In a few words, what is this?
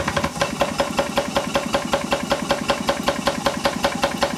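steam engine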